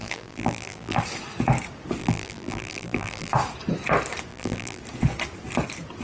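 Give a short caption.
Corned beef and mashed potato pie filling being mixed in a glass bowl.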